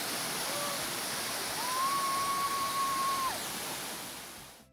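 Small waterfall crashing onto rocks and people beneath it, heard close up as a loud, steady rush of water. A brief high tone comes about a second in, and a longer steady high tone lasts nearly two seconds in the middle. The rush fades away just before the end.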